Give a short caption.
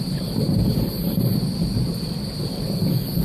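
Distant fireworks booming as dull, irregular low rumbles, the loudest sounds here. Under them runs a steady insect chorus.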